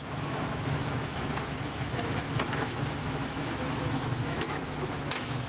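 Steady low machinery hum, with a couple of light clicks, one near the start and one near the end.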